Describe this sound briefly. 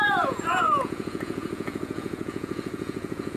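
A steady, low engine-like drone runs at an even level throughout.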